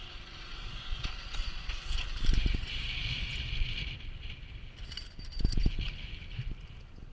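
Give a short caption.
Edges sliding down a groomed piste, a continuous hiss and scrape over packed snow with wind rumble on the microphone.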